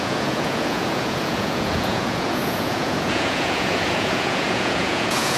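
Steady rush of falling water from a waterfall, becoming suddenly much louder about five seconds in.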